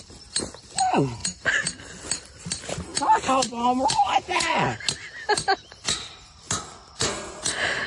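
Sharp knocks repeating evenly, a little more than two a second.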